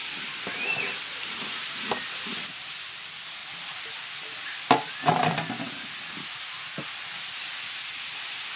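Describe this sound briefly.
Grated carrots sizzling in hot oil in a large metal wok as they are tipped in and stirred with a wooden spatula.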